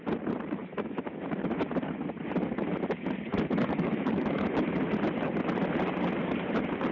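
Strong wind buffeting the microphone at a ship's rail in heavy seas: a loud, continuous rushing broken by many crackling pops, mixed with the wash of rough sea.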